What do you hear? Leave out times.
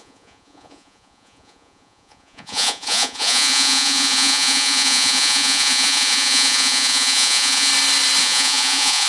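Cordless drill boring plug holes through plasterboard into soft brick, without hammer action.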